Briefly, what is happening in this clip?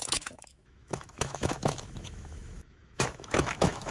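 Objects being crushed under a car tyre: plastic cups full of water beads and other soft and crunchy items crackling, cracking and splatting as they burst. The sound comes in a string of about eight short, separate bursts.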